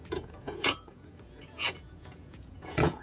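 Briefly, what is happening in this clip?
Scattered metallic clicks and clinks of a screwdriver, screw and nut working against a thin aluminium plate as a coaxial cable core is screwed onto it.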